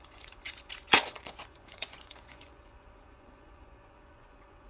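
A trading-card pack's wrapper crinkling and tearing while the cards are handled: a quick run of crackles with one sharp snap about a second in, then quieter handling.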